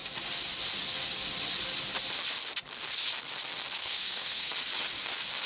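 Steady hiss of HHO (oxyhydrogen) gas jetting from a copper torch nozzle onto a red-hot platinum catalyst. The hiss drops out for an instant about two and a half seconds in.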